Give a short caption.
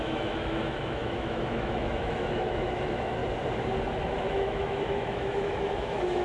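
Musashino Line commuter electric train pulling out of the platform.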